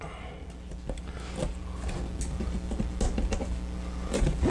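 Hands handling the stiff panels of a fabric RC car hauler bag: scattered light clicks, taps and rustles over a steady low hum, with a louder knock near the end.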